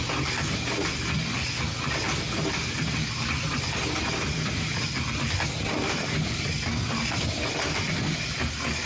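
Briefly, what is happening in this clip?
Hot Wheels Speed Chargers battery-powered toy car running laps on plastic track: a steady high whir from its small electric motor, with faint ticks as it runs over the track.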